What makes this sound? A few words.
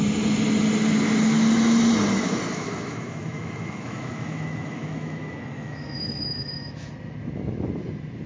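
garbage truck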